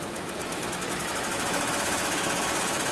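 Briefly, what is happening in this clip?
HIGHTEX 7201 single-head, 12-needle embroidery machine stitching at speed, its needle bar and hoop drive making a fast, steady mechanical chatter.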